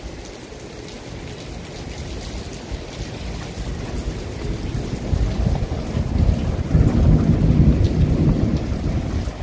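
Steady rain with dripping, and a roll of thunder that builds about five and a half seconds in, is loudest a couple of seconds later and dies away near the end.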